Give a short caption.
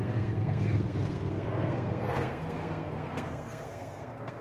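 A large engine running steadily at idle, a constant low hum, with a few light knocks over it.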